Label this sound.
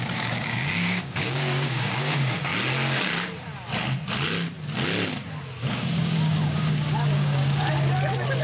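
monster truck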